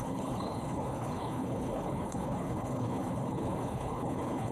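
Steady low background rumble with a single sharp computer-mouse click about two seconds in.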